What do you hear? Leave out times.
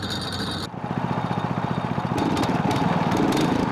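Champion single-cylinder small engine on an SPS longtail mud motor running just after a cold start in freezing weather. It changes abruptly a few times early on.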